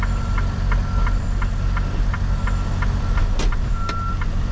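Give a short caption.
Semi truck's diesel engine running low and steady while the day cab reverses slowly under a trailer to couple.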